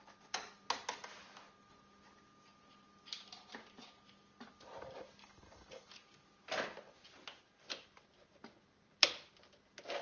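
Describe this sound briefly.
Plastic cable-duct cover plate being handled and pressed onto a wall-mounted cable channel, with cables pushed in beside it: scattered clicks, taps and light rubbing.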